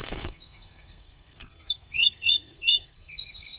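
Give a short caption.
Caged jungle flycatcher, the bird Indonesian keepers call SRDC (sikatan rimba dada coklat), singing at length in quick, varied high phrases full of fill notes, with short pauses between. A few sharp clicks sound in between.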